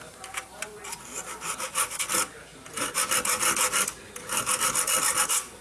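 Hand file rasping on the steel dog of a trap, in quick short strokes: light, scattered strokes at first, then two fast runs of strokes from about the middle to near the end. The dog is being filed down so that it will catch in the pan's bottom notch as a night latch.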